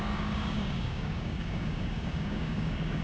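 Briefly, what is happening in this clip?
Motor traffic.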